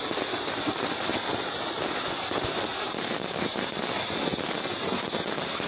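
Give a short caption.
Heavy rain pattering densely on the tarp over a tent, heard from inside the tent. A steady, high-pitched pulsing tone runs above the rain.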